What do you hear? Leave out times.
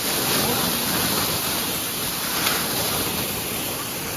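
Loud, steady rushing water, like a swollen mountain river or stream in spate.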